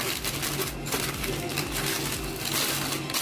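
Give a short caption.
Butter paper crinkling and rustling under the hands as a shawarma is rolled up tightly in it.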